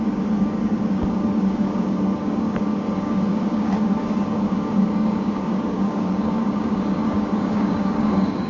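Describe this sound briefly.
Steady electric hum with a few whining tones from electric trains at a station, as a MÁV Stadler FLIRT electric multiple unit pulls in alongside the platform.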